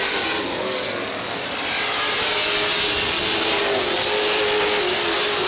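Several Sportsman stock cars racing on a short track, their engines falling and climbing in pitch again and again as they lift for the turns and accelerate down the straights.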